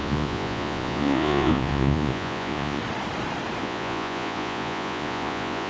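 Water rushing over a low dam spillway and rock ledges, a steady rushing noise. About a second in, a short call rises then falls in pitch.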